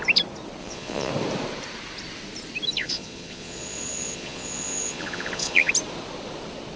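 Small birds chirping faintly: a few groups of short, quick chirps and two thin high whistles, over a steady background hiss.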